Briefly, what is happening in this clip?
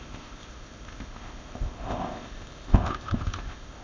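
A bluefish being handled and put back in the water: water splashing and dripping over a low steady rumble.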